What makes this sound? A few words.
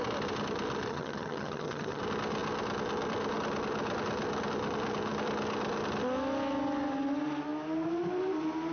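motorcycle engine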